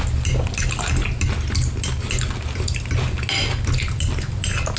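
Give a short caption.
Metal fork scraping and clicking against a plate while gathering the last of the spaghetti and sauce. There are many quick clinks, with a few longer, louder scrapes.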